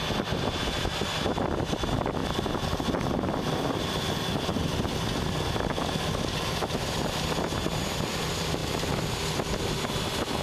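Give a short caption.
Large John Deere tractor's diesel engine running steadily under load as it pulls a Horsch Pronto 8 DC seed drill through tilled soil, mixed with the drill's running noise.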